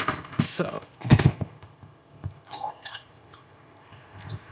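Water poured in short bursts from a plastic gallon jug into a small glass pitcher, with a sharp knock of the jug being handled at the start.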